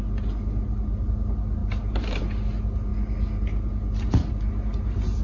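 Wooden long pole swishing faintly as it is swung through a Wing Chun form, with one sharp knock about four seconds in, over a steady low hum.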